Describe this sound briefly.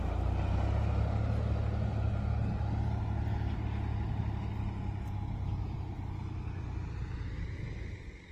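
Tractor diesel engine running with a front-mounted reaper binder cutting wheat, a steady mechanical hum.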